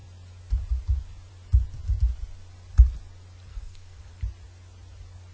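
Computer keyboard keystrokes in a few short clusters, the loudest about three seconds in, over a steady low hum.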